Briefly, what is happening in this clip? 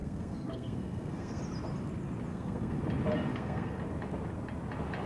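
Outdoor ambience.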